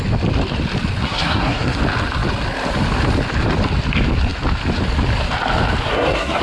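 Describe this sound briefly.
Wind buffeting the microphone over the low rumble of a mountain bike descending a rough dirt trail, with a constant clatter of knocks from the tyres and frame over the bumps.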